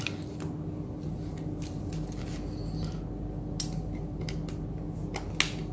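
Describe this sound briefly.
A small tool scraping and clicking against a phone's frame as old screen adhesive is cleaned off, in short, irregular strokes. A steady low hum runs underneath.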